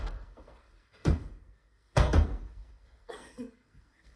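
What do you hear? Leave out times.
Four loud thumps of blows in a pillow fight.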